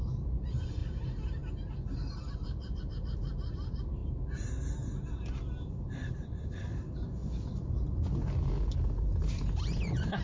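Steady low rumble of a car on the move, heard from inside the cabin, with faint higher sounds over it and a short run of loud, sharp sounds near the end.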